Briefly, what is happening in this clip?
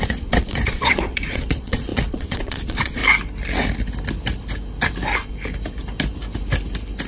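Dry bar soap being cut with a flat razor blade and broken by hand: irregular crisp cracks and crunches as brittle flakes and chunks split off, sometimes in quick clusters.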